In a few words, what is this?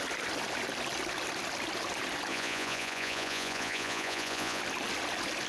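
stream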